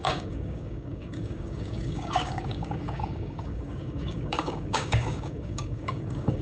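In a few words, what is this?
spoon in glass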